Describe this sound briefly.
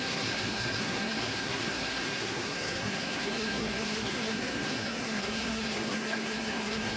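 A few short bird-like chirps.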